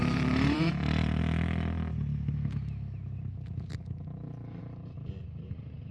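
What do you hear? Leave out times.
A quad and a dirt bike lapping a flat track: their engines run steadily.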